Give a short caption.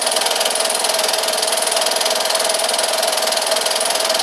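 8mm film projector running: a steady motor whir with a constant mid-pitched hum.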